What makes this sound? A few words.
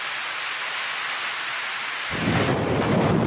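rain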